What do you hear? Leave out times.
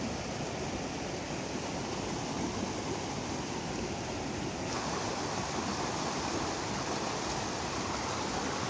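Shallow, boulder-strewn river rushing over rapids, a steady wash of water noise.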